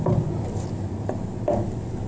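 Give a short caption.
Steel spoon stirring thick semolina idli batter in a stainless steel bowl, mixing in salt, clinking against the bowl several times.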